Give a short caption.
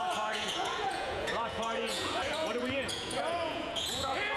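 A basketball dribbling on a hardwood gym floor during play, with many voices from players and spectators echoing in a large gym.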